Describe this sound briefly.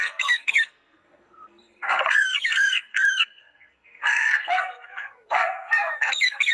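Alexandrine parakeet giving loud, harsh squawking calls in four bursts, each a run of quick rising-and-falling notes, with short pauses between.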